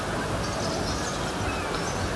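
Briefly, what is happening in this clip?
Outdoor ambience.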